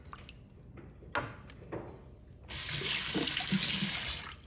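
Soaked quinoa being swished by hand in a container of water, soft sloshing with one sharp knock about a second in. About two and a half seconds in, a kitchen faucet starts running full into the sink for nearly two seconds, then stops.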